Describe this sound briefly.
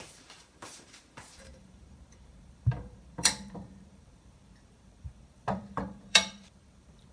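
Glass jars, glass clamp lids and their wire bails clinking and clacking as they are set down one by one in a metal frying pan, a handful of sharp knocks.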